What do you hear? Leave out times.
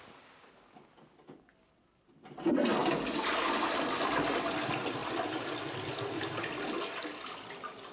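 Toilet flushing.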